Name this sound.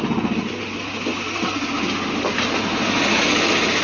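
engine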